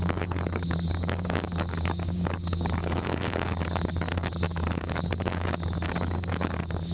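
Brushless motors and propellers of a 550 mm quadcopter giving a steady low hum with a faint high whine, heard through the GoPro's microphone on board, while wind buffets the microphone in ragged rushes.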